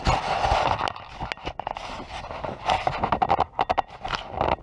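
A knock on the body-worn action camera as something brushes across its lens, followed by scraping and rubbing on the camera, then quick runs of clicks and knocks.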